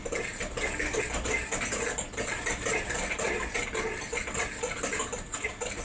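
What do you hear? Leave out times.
Electric hand mixer running in a bowl of wet cake-batter ingredients, its beaters ticking and rattling rapidly against the bowl.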